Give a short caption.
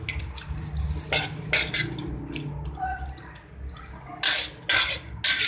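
A cooking utensil stirring octopus and squid in sauce in a pan, scraping and clinking against the metal.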